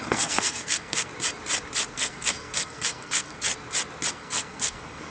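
A steel wire brush is scrubbed back and forth over the red-hot, freshly forge-welded end of a steel wire cable to clean it. It makes a quick, even rasping, about three to four strokes a second, which stops about five seconds in.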